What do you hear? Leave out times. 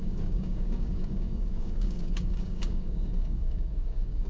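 A vehicle driving slowly, its engine running under a steady low rumble.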